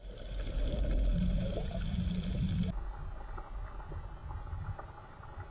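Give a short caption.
Muffled underwater ambience picked up by a camera in a waterproof housing.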